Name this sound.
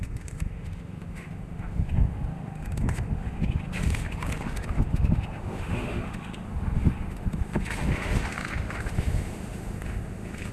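wind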